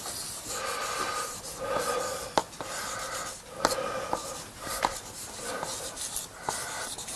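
Chalk writing on a blackboard: faint, scratchy strokes in short runs with brief gaps, and a few sharp taps as the chalk strikes the board.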